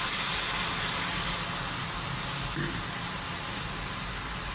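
Water sizzling on sugar in a hot pan just after being poured in, starting a sugar syrup; the hiss fades over a few seconds. A light tap about halfway through.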